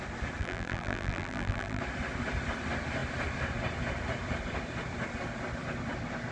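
A sternwheeler's paddlewheel turning and churning the river, a steady splashing rush of water with an uneven low thrashing.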